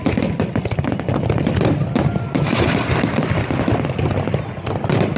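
Fireworks display: aerial shells bursting in a rapid, uneven run of bangs and crackles, with a tight cluster of louder bangs near the end.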